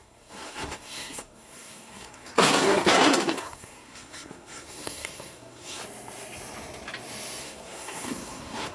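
Handling and movement noises: scattered knocks and rustles, with one loud scrape or clatter lasting about a second, a third of the way in.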